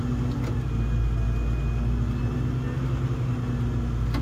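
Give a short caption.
Excavator's diesel engine running steadily under the cab, with scattered knocks and snaps as the bucket works through brush and soil.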